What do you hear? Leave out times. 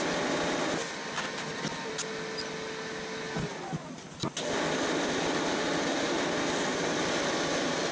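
TIG welding arc on steel, a steady hiss and buzz.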